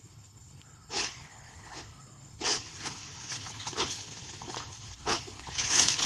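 Long-pole harvesting sickle cutting at the crown of an oil palm: a series of sharp cracking strokes on the tough frond and bunch stalks. Near the end they become a dense rustling crackle of palm fronds.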